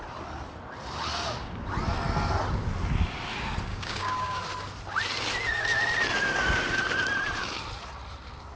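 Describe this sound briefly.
Brushless electric motor of an Arrma Mojave 4S RC monster truck on 5S power, whining as it revs up and down in bursts while the wheels spin with almost no grip in snow.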